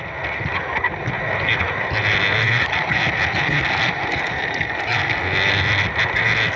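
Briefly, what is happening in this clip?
Bachmann G-scale Percy model locomotive running steadily along garden railway track: the whine of its electric motor and gears, with frequent clicks from the wheels on the rails, heard from the wagon it is pulling.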